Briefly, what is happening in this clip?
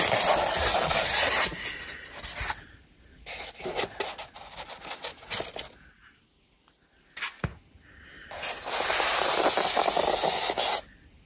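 Foam polystyrene packaging and the things inside it being handled: three stretches of scraping and rubbing.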